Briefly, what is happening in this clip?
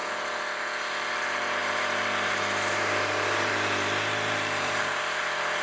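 Wright Earthquake four-wheel-drive tractor's Detroit Diesel engine running steadily under heavy load, pulling a 20-bottom plow through the field.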